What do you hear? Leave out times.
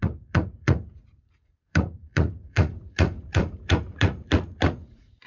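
Hammer driving nails into wooden boards.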